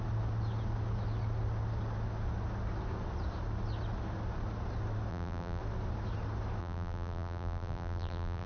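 Steady low outdoor hum, with faint, short high-pitched bird chirps several times over it.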